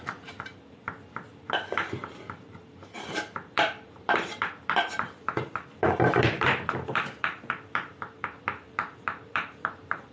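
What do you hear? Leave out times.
Kitchen knives chopping boiled potato into small dice on wooden cutting boards.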